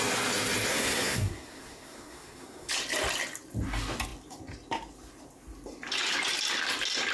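Water poured for cooking: a steady stream that cuts off suddenly about one and a half seconds in, then smaller pours of water into a stainless steel pot of penne. Near the end comes a louder, rough sloshing as the pasta is stirred in the liquid with a wooden spatula.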